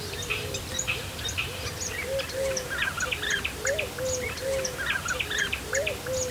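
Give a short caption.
Several birds calling, with many short high chirps over a lower, repeated note.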